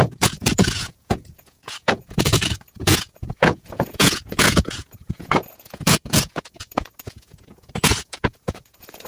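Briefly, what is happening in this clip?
Irregular wooden knocks and scrapes as a lumber rafter is knocked loose from a framed wall and handled down.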